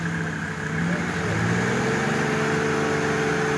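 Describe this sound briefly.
Off-road trophy prototype's engine revving hard under load in a mud pit.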